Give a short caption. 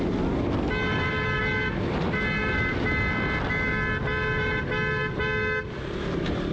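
Sport motorcycle's engine running at low speed.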